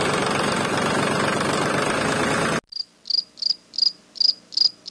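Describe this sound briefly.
A tractor engine running steadily with a fast, even knock.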